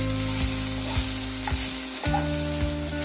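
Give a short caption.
Grated coconut frying in oil in a nonstick kadai with a light sizzle, while a spatula stirs and scrapes it with frequent short scraping strokes.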